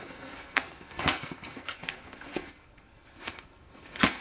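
Cardboard Adidas shoebox being picked up and handled: a sharp knock right at the start, scattered taps and rustles, and another knock near the end.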